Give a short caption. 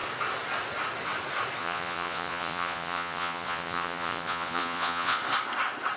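Model railway train running along the layout track: a steady rattling of small wheels on the rails with quick, rapid clicking.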